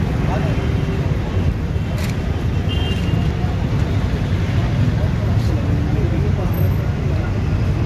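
Steady road traffic noise from passing vehicles, with indistinct voices mixed in.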